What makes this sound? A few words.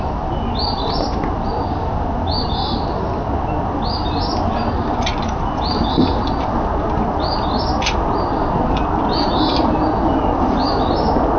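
bird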